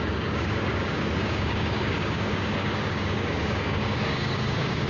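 Diesel engines of a large coach and a truck idling close by, a steady low rumble.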